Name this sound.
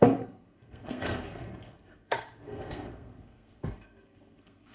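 plastic wrap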